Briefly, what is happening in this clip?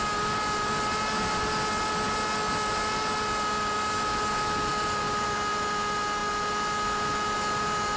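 Brushless electric motor (Sunnysky 2204 2300kv) spinning a 6045 propeller on a small RC flying wing, a steady whine with rushing wind noise over the onboard camera.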